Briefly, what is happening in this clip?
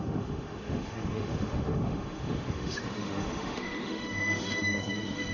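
Southern Class 377 Electrostar electric multiple unit running along the platform, a steady rumble of wheels on rail with a high-pitched whine made of several held tones above it.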